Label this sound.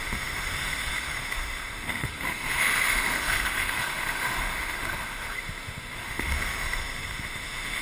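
skis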